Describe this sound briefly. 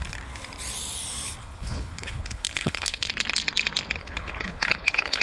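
Aerosol spray-paint can hissing in two short bursts.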